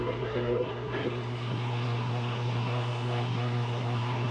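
Metal shaper taking a light finishing cut on a block of A2 tool steel: a steady motor hum with a rhythmic beat from the ram's strokes that fades out after about a second and a half, leaving the machine running steadily.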